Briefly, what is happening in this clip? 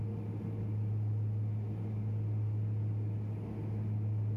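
Cabin drone of a BAe Jetstream 32's twin Garrett TPE331 turboprops in the climb after takeoff.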